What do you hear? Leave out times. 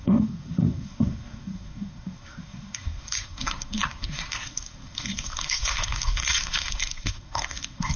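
Silicone spatula stirring and mashing soft cream cheese in a glass bowl: irregular squelching strokes with light scrapes and taps against the glass.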